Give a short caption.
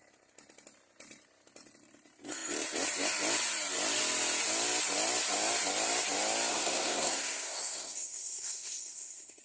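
Husqvarna 61 two-stroke chainsaw.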